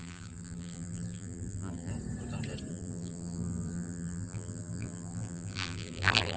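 Steady high-pitched drone of insects such as crickets, with a low rumble of outdoor background beneath it. A short burst of noise stands out about five and a half seconds in.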